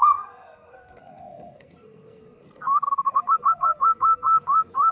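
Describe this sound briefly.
Zebra dove (perkutut) cooing.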